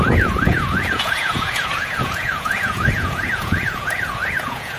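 Car alarm siren wailing, its pitch sweeping up and down about three times a second, then stopping shortly before the end. Underneath it, gusting wind buffets the microphone and heavy rain falls.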